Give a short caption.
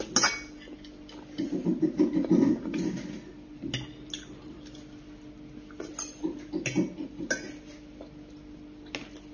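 Metal knife and fork clinking and scraping against a glass bowl and glass plate in irregular, sharp clicks, over a faint steady hum.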